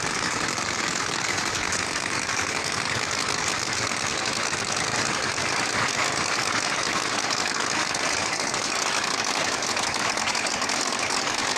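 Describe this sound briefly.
Supercharged nitro funny car engine idling loudly and steadily, with a dense rapid firing and no revving.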